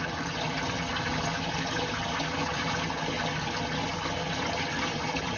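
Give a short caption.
Water gushing steadily into an overhead water tank as it fills from a pump.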